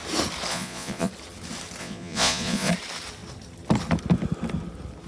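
Footsteps shuffling and rustling through dry fallen leaves and brush on a forest floor, with a few sharp snaps: the loudest about three seconds in and two more about a second later.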